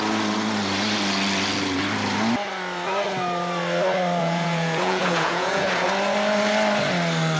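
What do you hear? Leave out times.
Rally car engines revved hard on a gravel stage, three cars in turn, the pitch repeatedly climbing and dropping with each gear change and lift.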